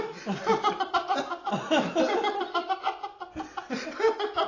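Men laughing, in short repeated bursts.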